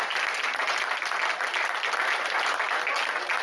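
Audience applauding: many people clapping at once in a dense, steady stream of claps.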